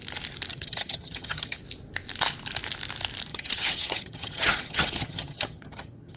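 Foil wrapper of a Panini Select football card pack crinkling and being torn open by hand, a dense crackle that dies down about five and a half seconds in.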